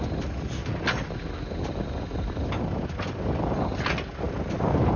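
Heavy vehicle engine running loudly, with several short sharper sounds over the rumble and a louder swell near the end.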